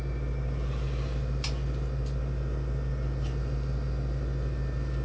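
A loud, steady low hum that sets in abruptly just before and holds unchanged, with a few faint light clicks on top.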